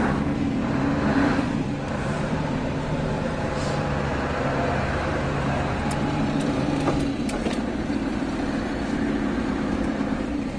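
Scania 144L 460's 14-litre V8 diesel engine running steadily as the truck drives slowly, heard from inside the cab. The engine note changes slightly about six and a half seconds in.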